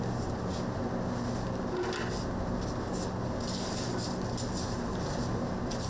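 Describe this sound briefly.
Steady low background hum of a restaurant kitchen, with two light knocks.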